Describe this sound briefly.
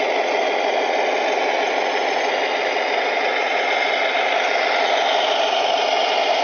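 Radio-controlled model construction machines, a scale Volvo L250G wheel loader and a Grand Hauler truck, running together: a steady engine-like drone with rattling.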